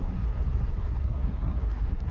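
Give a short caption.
Loud, steady low rumble of a car in motion heard from inside the cabin, with tyre noise from a wet road.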